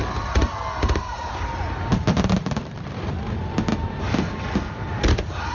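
Fireworks display in a heavy barrage: many loud bangs and crackles in quick, irregular succession over a constant rumbling din, with whistling tones that rise and fall through it.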